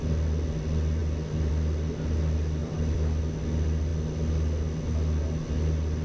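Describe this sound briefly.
An ATR 42-320's twin Pratt & Whitney Canada PW121 turboprops and propellers drone steadily, as heard inside the cockpit on approach.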